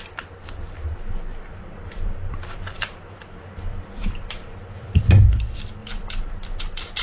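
Small metal clicks and taps of a Mitchell 302 spinning reel's parts being worked loose and handled, with one louder knock about five seconds in.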